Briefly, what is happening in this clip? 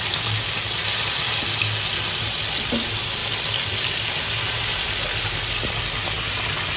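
Marinated chicken pieces sizzling as they fry in hot oil in a non-stick pan.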